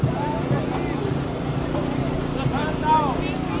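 A crowd talking quietly, a few faint voices standing out, over a steady low hum of city traffic.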